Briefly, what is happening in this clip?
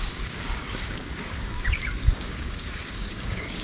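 Outdoor pondside ambience: a low rumble of wind on the microphone under a steady noise.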